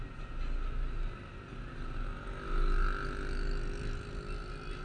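Motorcycle riding through town traffic: engine and road noise under a low wind rumble on the microphone. It gets louder around the middle.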